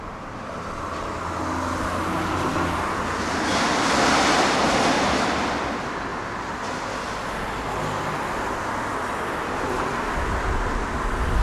duisburg-bruckhausen - soundscape thyssen kaiser-wilhelm-strasse